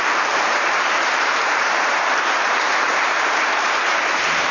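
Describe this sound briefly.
Audience applause breaking out right after the final chord and going on steadily and evenly.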